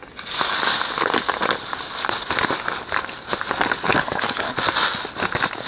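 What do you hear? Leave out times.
Plastic bag of shredded coconut crinkling and crackling irregularly as it is handled.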